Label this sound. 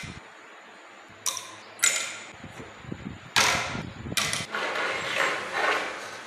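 metal on glass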